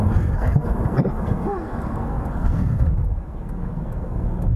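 Street traffic: a steady low rumble of cars going by, easing off a little after about three seconds, with brief faint voices in the first two seconds.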